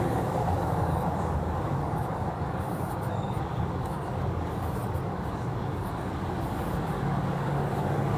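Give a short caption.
Steady city street noise, mostly road traffic going by.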